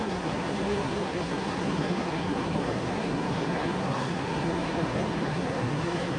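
Several hand-held bamboo tube fireworks (tezutsu hanabi) spraying fountains of sparks at once: a loud, steady rushing hiss.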